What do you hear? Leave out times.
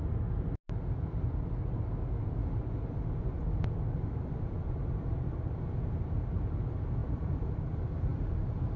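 Steady, deep road noise inside a car's cabin at highway speed: tyre roar and engine drone, even throughout.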